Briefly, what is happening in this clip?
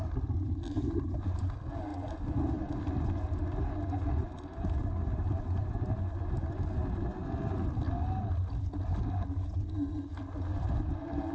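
Hardtail mountain bike rolling fast over dirt singletrack, heard from a camera mounted on the bike: a steady low rumble with constant small rattles and knocks and a wavering hum.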